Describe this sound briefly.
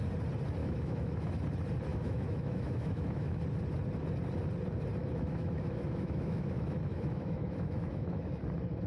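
Harley-Davidson V-twin motorcycle engine running steadily at cruising speed, mixed with road and wind noise.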